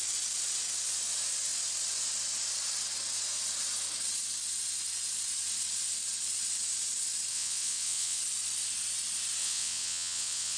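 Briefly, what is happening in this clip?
Compressed-air bead blaster hissing steadily as its nozzle blasts calcium and dirt buildup off pool tile, over a steady low hum.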